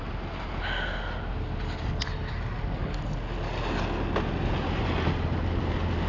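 Strong gusting wind rumbling heavily on the microphone, while the loose plastic sheeting of a hoop greenhouse flaps with a few sharp crackles. A brief squeak about a second in.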